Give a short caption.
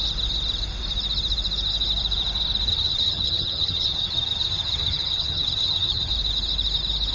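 Crickets and other insects chirping steadily in a field at night: a continuous high trill, with a faster pulsing call above it.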